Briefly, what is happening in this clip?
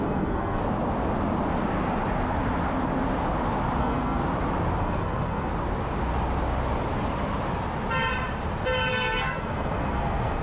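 Street traffic and wind rumble on the microphone of a moving bicycle.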